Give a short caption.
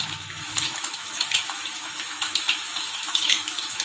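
Egg frying in hot oil in a frying pan.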